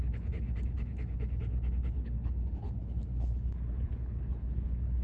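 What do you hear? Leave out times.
A German Shepherd panting fast and evenly.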